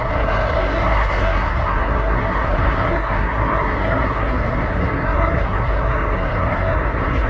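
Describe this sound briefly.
410 sprint car's V8 engine running hard at racing speed, heard from the cockpit: a loud, steady engine note with only slight wavers.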